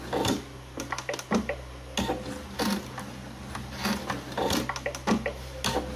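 Domestic sewing machine stitching slowly through cork fabric: a steady motor hum with a sharp knock at each stitch, slow and a little uneven.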